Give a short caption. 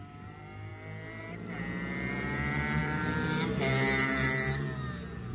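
Racing motorcycle engine accelerating past at high revs.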